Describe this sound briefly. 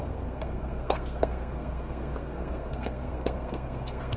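Irregular, scattered clicks of a computer mouse and keyboard, some close together, over a steady low hum.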